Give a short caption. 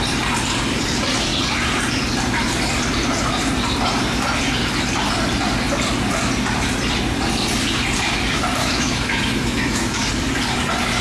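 Steady low room noise: a faint even hiss over a low hum, with scattered light ticks and rustles and no single loud event.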